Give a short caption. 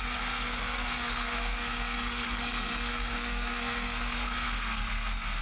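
Propeller and motor of a radio-controlled Cessna 185 floatplane model in flight, heard up close from its cowling: a steady buzzing propeller tone over rushing air.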